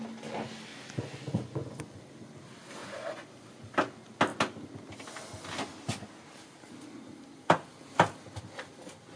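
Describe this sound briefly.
Scattered sharp knocks and clicks in a small wood-panelled cabin.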